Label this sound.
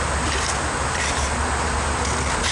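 scissors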